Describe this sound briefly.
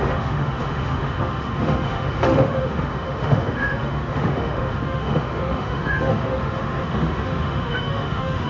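JR East E721 series 1000 subseries electric train running along the line, heard from inside the motor car KuMoHa E721-1018. There is a steady rumble of wheels on rail, with irregular knocks from the track and a faint steady hum.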